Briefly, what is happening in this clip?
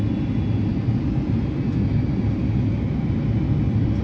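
Steady roar of a Boeing 767-400's General Electric CF6-80C2 turbofans and rushing air, heard from inside the cabin, with faint high whining tones that drift slowly up and down in pitch.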